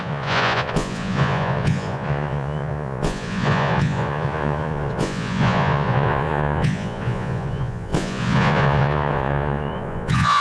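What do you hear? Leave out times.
Bright Star Wolf Warrior 500-gram, 18-shot firework cake firing.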